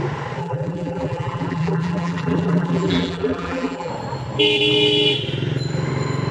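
Motorcycle engines running steadily at riding speed. About four seconds in, a vehicle horn honks loudly for under a second.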